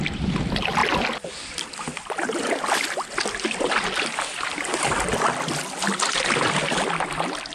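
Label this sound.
boat paddling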